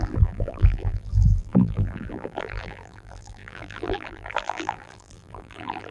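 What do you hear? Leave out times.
Canoe paddles stroking through calm river water: repeated irregular swishes and drips.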